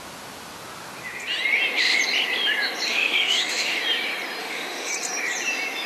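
Songbirds chirping and singing, several calls overlapping in quick, high whistles and trills. They start about a second in, after a faint hiss.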